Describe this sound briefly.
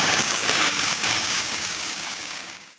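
OO gauge model trains running on the layout's track.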